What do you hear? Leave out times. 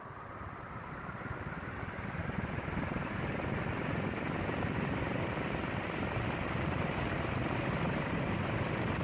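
Leslie Locke "Play it Again Sam" DF-361 ceiling fan speeding up.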